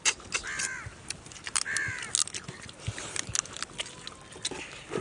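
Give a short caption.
Crab shells cracking and crunching as cooked crab is bitten and chewed by hand, with irregular sharp cracks and clicks throughout.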